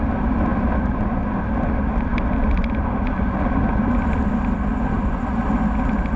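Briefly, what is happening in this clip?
Steady rush of wind and tyre-on-road rumble picked up by a bike-mounted camera on a road bike riding at speed.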